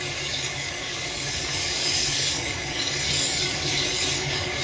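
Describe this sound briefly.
Freight train's covered hopper wagons rolling past on the rails.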